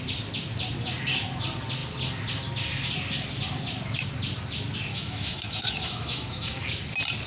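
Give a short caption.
Outdoor ambience with small birds chirping faintly on and off, broken by several sharp clicks or clanks.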